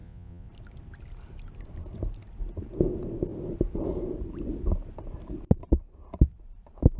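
Handling noise in a plastic fishing kayak: a low rumble, then a run of sharp knocks and clicks from about five and a half seconds in.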